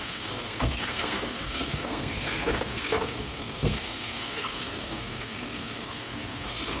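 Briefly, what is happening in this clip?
Kitchen tap running steadily into a stainless steel sink as plastic litter box parts are rinsed under it.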